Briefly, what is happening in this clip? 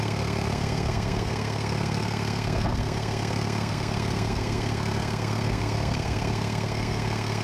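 A fishing boat's engine running steadily at an even speed, a constant deep hum with a mechanical drone over it, and a few faint knocks.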